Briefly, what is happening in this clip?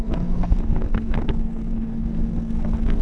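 Mercury Racing 400R outboard driving a tunnel boat at speed.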